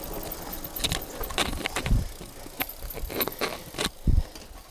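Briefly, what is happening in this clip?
Enduro mountain bike rattling as it rolls over a bumpy grass track.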